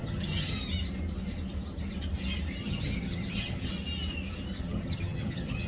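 Many small caged finches chirping, with short high chirps scattered throughout, over a steady low hum.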